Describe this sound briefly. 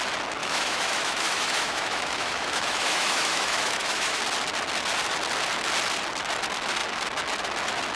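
Steady rush of wind and running noise from a fast-moving passenger train, heard from an open coach window or door.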